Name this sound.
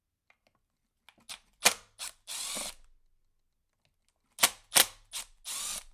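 impact driver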